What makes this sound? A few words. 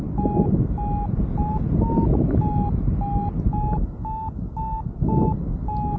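variometer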